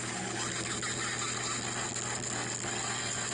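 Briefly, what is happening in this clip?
Heavily distorted, effected logo soundtrack.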